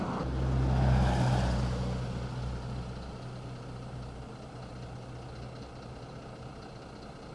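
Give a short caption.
Heavy truck engines idling and running along a road.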